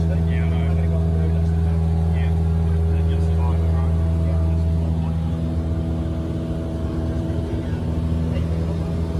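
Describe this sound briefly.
Piston engine and propeller of a high-wing single-engine light aircraft droning steadily in cruise, heard from inside the cabin.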